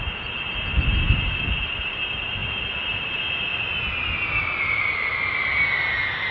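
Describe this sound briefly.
B-52H Stratofortress's eight TF33 turbofan engines whining as the bomber comes in low with gear down on approach.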